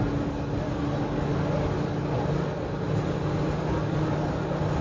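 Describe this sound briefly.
In-cab sound of a 2013 Ford F-450 driving on the road: its 6.8-litre V10 gasoline engine runs steadily under tyre and road noise.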